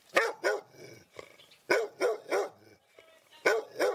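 A dog barking repeatedly: two barks, a short pause, three more, then another near the end.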